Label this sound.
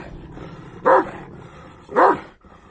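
dog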